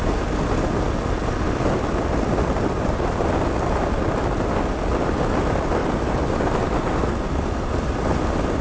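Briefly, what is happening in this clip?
Steady driving noise of a vehicle at road speed: a constant low rumble of engine, tyres and wind with no breaks.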